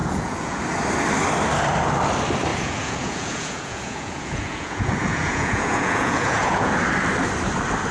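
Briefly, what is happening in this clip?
Road traffic passing on a bridge.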